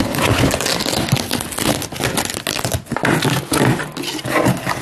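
A taped cardboard shipping box being torn open by hand with some difficulty: cardboard flaps and packing tape ripping and crinkling in a dense, uneven run of rips and crackles.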